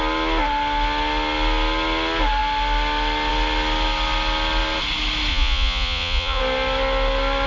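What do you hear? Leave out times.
Talex M2+ hillclimb racing prototype's engine heard onboard at full throttle. It climbs in pitch through the gears.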